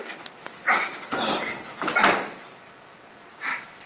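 Two actors scuffling on a stage, with short strained grunts and breaths and a sharp thump a little over two seconds in as one of them is brought down to the floor.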